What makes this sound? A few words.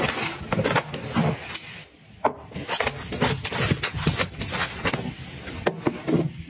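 packaging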